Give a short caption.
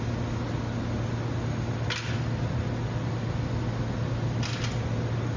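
Loud, steady low hum of machinery on a starch production line, with a few sharp clicks or knocks now and then.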